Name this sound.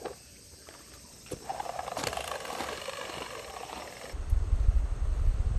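footsteps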